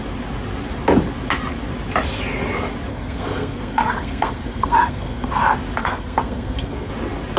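Wooden spoon knocking and scraping against a bowl of curry and rice: about ten short clicks and clunks at irregular intervals, the loudest a little over half a second in and about three and a half seconds in, over a steady low hum.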